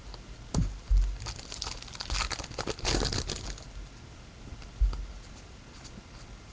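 Baseball card pack wrapper crinkling and crackling in the hands, in a dense cluster of rustles from about one to three and a half seconds in, with a few light clicks and soft thumps around it.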